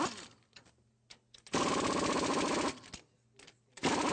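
Pneumatic impact wrench hammering in three bursts of about a second each, undoing the head bolts of a high-pressure pump, with a short falling whine as the tool winds down after each burst.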